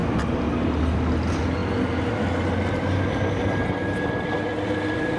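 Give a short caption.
DB class 363 diesel shunting locomotive running under power as it moves along the yard track hauling a coupled electric locomotive.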